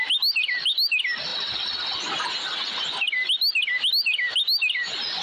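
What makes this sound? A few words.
bird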